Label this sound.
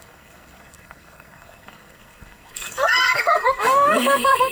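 toddler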